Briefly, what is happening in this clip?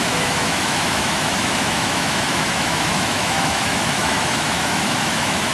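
Mountain stream rushing over rocks in a steady, loud whitewater roar.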